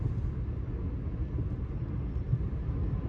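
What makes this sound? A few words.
diesel locomotive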